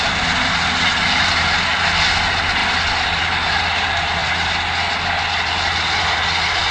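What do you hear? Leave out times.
McCormick tractor engine running under load with the steady whir of its front and rear disc mower combination cutting grass, slowly fading as it moves away.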